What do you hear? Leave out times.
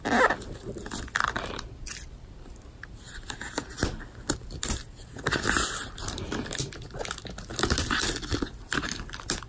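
Clear plastic shrink-wrap being peeled and torn off a cardboard box set, crinkling and crackling in irregular bursts.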